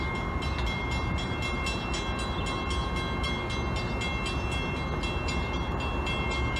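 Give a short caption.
Cars driving over the crossing, the loudest sound.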